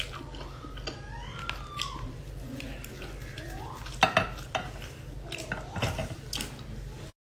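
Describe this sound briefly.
Close-up eating sounds of a mouthful of cooked sea snail meat in sauce: chewing and wet mouth smacks with scattered chopstick clicks.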